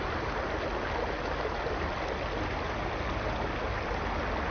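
Creek water running over rocks in a shallow riffle: a steady, even rush of flowing water.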